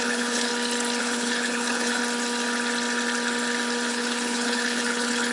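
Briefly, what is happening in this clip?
Small electric motor running steadily with a constant whine.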